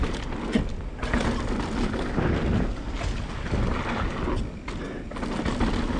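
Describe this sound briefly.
Mountain bike ridden fast down a dirt trail: a steady rumbling rush of wind on the microphone, with tyre noise on the dirt and frequent knocks and rattles from the bike over bumps.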